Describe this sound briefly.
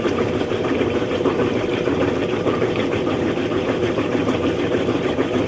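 Maytag MVWP575GW commercial top-load washer spinning at speed in its drain-and-spin cycle, an even motor-and-tub hum with a steady whir. The load is a heavy hardback phone book, a deliberately unbalanced load, yet the spin runs steadily without knocking or banging.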